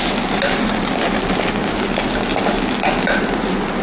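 Wilted vallarai keerai being scraped with a spatula out of a hot kadai onto a wooden plate: a steady sizzling hiss from the pan, with scattered light clicks and scrapes of the spatula.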